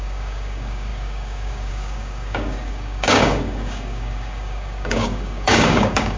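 A silicone spatula scraping and shoving a slice of French toast across a nonstick frying pan, with a sharp scrape about three seconds in, then a loud clank near the end as the pan is lifted off the gas stove's metal grate. A steady low hum runs underneath.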